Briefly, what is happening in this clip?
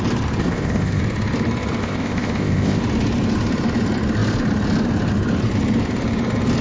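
Power tiller's engine running steadily, with a low, even hum.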